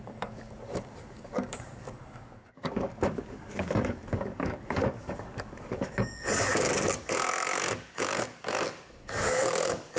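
Ford Escape taillight assembly being refitted. First it is handled and knocked into place with plastic knocks and clicks. Then a small power driver runs in several short bursts of uneven length, about halfway through, as the taillight's fasteners are driven home.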